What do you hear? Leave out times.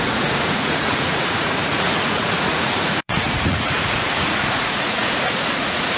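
Waterfalls rushing as a steady hiss of falling water, heard in several spliced takes.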